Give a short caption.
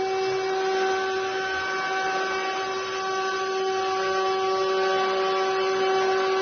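The 800 W spindle of a mini CNC wood router whines steadily at one pitch while its bit mills a shape out of a pine board, with the hiss of cutting under the whine.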